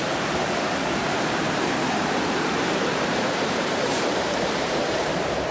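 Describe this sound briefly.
Fast spring-fed stream rushing over rapids: a steady, even rush of white water.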